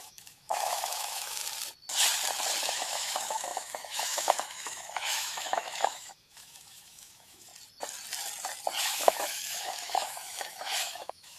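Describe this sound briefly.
Chopped onions, peas and tomatoes sizzling in a small metal camping pot on a canister gas stove, stirred and scraped against the pot with a wooden spatula. The stirring comes in several bouts, with quieter sizzling between them.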